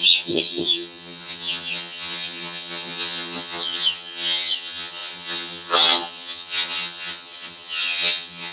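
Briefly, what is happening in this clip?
Domestic chickens clucking on and off.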